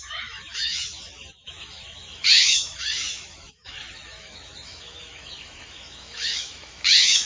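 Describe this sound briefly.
Barn owls hissing: about ten short, raspy hisses, some in quick pairs, with irregular pauses between them.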